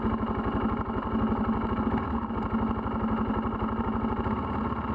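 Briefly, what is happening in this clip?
Dirt bike engine running under way in first gear at low speed, heard from on the bike.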